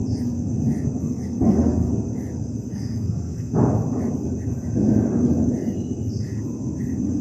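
A few soft pencil strokes scratching on paper while fine lines are drawn. Behind them, insects chirp steadily with a high, even trill.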